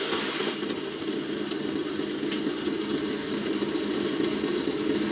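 Bandsaw running, cutting through plywood with a hiss that drops away about half a second in as the blade comes free of the wood, after which the saw keeps running steadily without load.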